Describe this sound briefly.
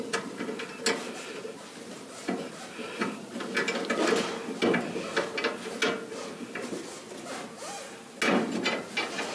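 Hands working small metal parts inside a furnace's burner compartment, threading a new thermocouple's sleeve into the pilot holder: irregular clicks, taps and scrapes.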